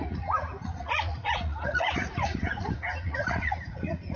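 Dog barking repeatedly in short, high-pitched yaps, about two a second.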